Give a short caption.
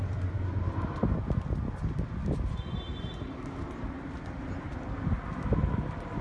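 Steady low rumble of a large vehicle engine running, over street noise.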